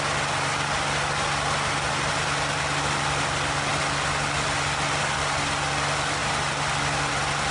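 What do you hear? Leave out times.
Steady low hum with a few faint higher tones, unchanging throughout: room tone of running bench equipment.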